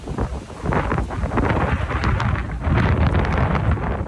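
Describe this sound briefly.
Wind buffeting a phone's microphone.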